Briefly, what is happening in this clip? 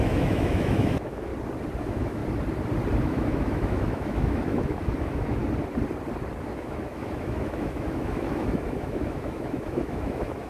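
Wind blowing across the microphone on the deck of a moving ship, over a steady rush of water.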